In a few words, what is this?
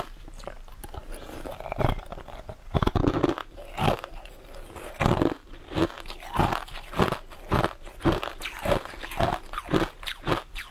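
ice crunching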